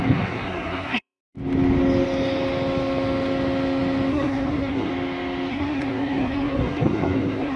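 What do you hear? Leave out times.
Steady drone of ship's machinery in a harbour, with a few held humming tones over a rushing noise.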